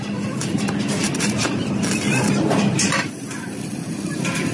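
Stick welding a small steel fitting onto the end cap of an air compressor tank: crackling from the arc mixed with light metallic clinks, quieter for about a second midway.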